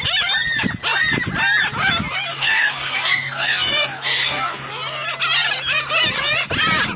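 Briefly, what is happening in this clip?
A flock of gulls calling all at once: many short calls overlapping, each rising and falling in pitch.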